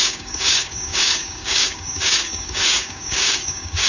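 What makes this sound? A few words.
spray bottle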